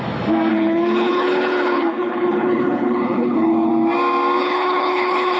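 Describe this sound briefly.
Steam locomotive chime whistle blowing one long chord of several notes.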